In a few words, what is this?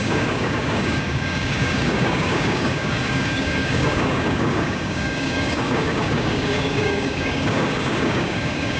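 freight train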